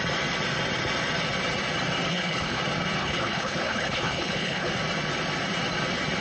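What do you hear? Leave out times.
MAPP gas hand torch burning with a steady, unbroken hiss of flame, heating a seized brake-line fitting on a master cylinder to free it.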